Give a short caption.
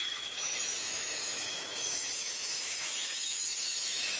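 Double-stack container well cars of an intermodal freight train rolling past, their steel wheels squealing against the rails in shifting high-pitched tones over the steady noise of the passing cars.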